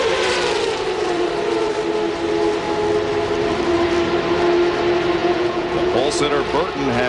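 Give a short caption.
A pack of IROC V8 stock cars at full throttle just after the green flag, their engines blending into one steady droning chord.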